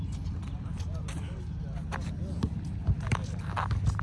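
Outdoor basketball court ambience: faint distant voices and several separate sharp thuds of a basketball bouncing on asphalt, over a low steady rumble.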